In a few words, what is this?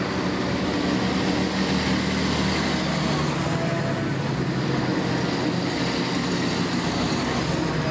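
tractor engine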